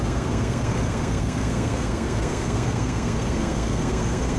SBG, El Pujol - Siega
En las dos primeras semanas de Julio tiene lugar la siega en prácticamente todos los campos de la zona. Aquí una segadora realizando su faena en el campo cercano a El Pujol. WLD
St Bartomeu del Grau, Spain, 17 July